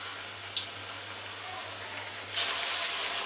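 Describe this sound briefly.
Hot oil in a steel kadai hissing faintly with small bubbles.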